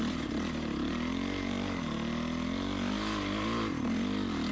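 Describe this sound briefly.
2008 Honda CRF450R dirt bike's single-cylinder four-stroke engine under way, its revs rising and falling over and over as the throttle is worked.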